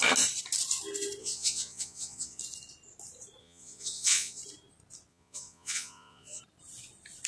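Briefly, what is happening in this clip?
Small plastic dollhouse toy pieces handled and set down on a table: light clicks and taps with soft rustling.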